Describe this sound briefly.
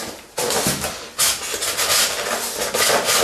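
Polystyrene foam packaging end cap being worked loose and pulled off the top of a cloth-wrapped iMac: foam rubbing and scraping in irregular bursts, with the cloth rustling.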